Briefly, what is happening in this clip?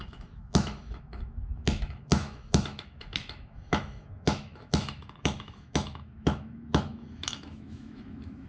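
Claw hammer repeatedly striking a small Bluetooth speaker against a concrete floor.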